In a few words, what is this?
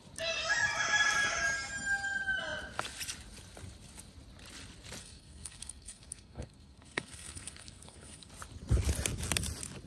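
rooster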